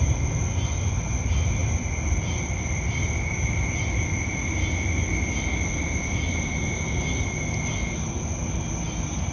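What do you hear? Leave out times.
Night chorus of crickets and other insects.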